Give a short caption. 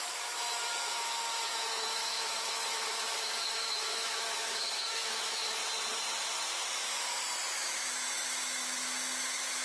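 Festool plunge router running at full speed, routing a butterfly-key mortise in a walnut slab, a steady high whine that dips in pitch for a moment as the bit loads in the cut.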